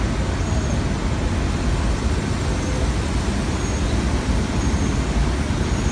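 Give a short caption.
Steady low rumble of outdoor background noise, with faint short high chirps now and then.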